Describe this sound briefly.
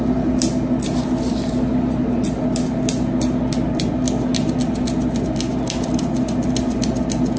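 Fingernails scratching and picking at a dry, flaky scalp close to the microphone, giving a quick, irregular run of crisp scratchy ticks. A steady low hum runs underneath.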